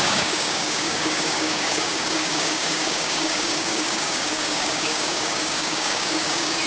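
Steady hiss of rain, with a faint steady hum underneath.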